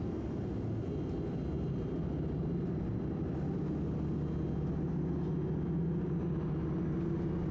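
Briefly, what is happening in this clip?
Inside a city bus on the move.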